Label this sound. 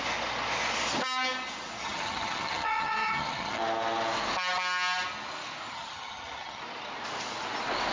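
truck horn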